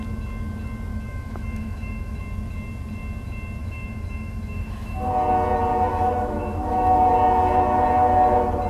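Distant air horn of an approaching Union Pacific freight train led by an ES44AC locomotive: one long chord sounds about five seconds in and holds for about four seconds, over a steady low rumble.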